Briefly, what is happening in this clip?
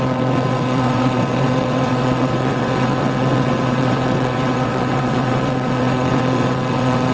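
FPV flying wing's motor and propeller running in flight, recorded from on board.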